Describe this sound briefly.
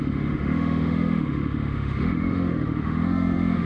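2006 Honda CRF450R's single-cylinder four-stroke engine being ridden hard, revving up and falling off again and again as the throttle opens and closes through the gears.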